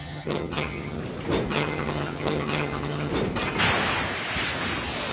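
Rhythmic mechanical clatter, about three knocks a second over a low rumble. A little under four seconds in it gives way to a steady rushing hiss.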